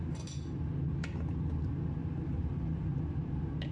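A steady low hum, with three light clicks of a wooden spoon knocking against a metal cooking pot of stew.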